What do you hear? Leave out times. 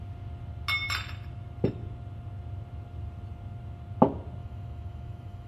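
Bar tools and glassware being handled and set down on a table while a cocktail is made: a few separate knocks.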